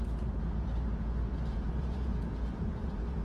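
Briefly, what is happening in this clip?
Chiba Urban Monorail suspended car.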